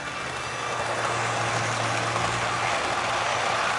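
Model train running along its track, a steady rumble of wheels on the rails over a low motor hum.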